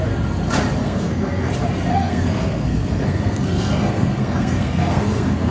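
A steady low rumble of background noise, with faint voices underneath.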